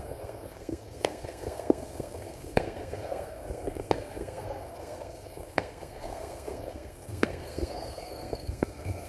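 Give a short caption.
Firework fountain spraying sparks.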